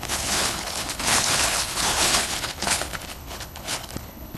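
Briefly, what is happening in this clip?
Thin plastic shopping bag crinkling and rustling in irregular bursts as a cat digs and burrows its head into it.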